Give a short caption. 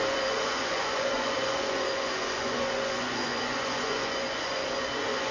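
Vacuum cleaner running steadily with a constant motor whine as it is pushed forward and pulled back over thick plush carpet to lay down lines.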